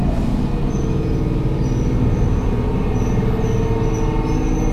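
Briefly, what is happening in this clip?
Inside an electric train car in motion: the steady rumble of wheels and running gear with scattered rail-joint clicks.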